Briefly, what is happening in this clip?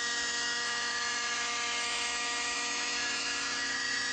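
Raptor 30 RC helicopter's small two-stroke nitro glow engine and rotor spooling up.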